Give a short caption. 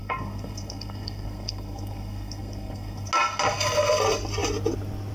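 Curry simmering in a clay pot, with small scattered bubbling pops over a steady low hum.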